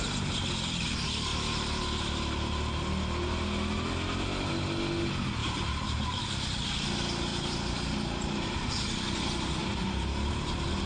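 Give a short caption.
Go-kart engine heard from on board, its revs rising and falling as the kart is driven through corners.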